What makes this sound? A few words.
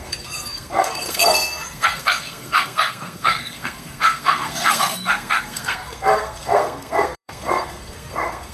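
dog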